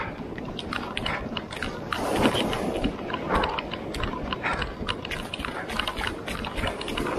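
Small waves washing up and draining back on a sandy beach, with dense, irregular crackling clicks.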